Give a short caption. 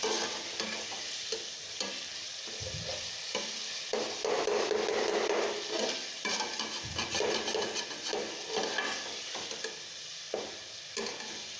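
Minced meat and onions sizzling as they fry in oil in a metal pot, being browned.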